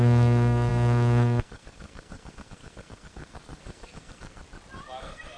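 A horn sounds one steady, loud blast of under two seconds and cuts off sharply. Faint, fast, regular ticking follows, and a distant voice comes in near the end.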